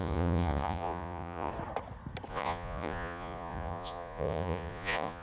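Skateboard rolling on a concrete skatepark surface, a low rumble of the wheels that eases off after the first second, broken by several sharp clacks of the board, the loudest about five seconds in.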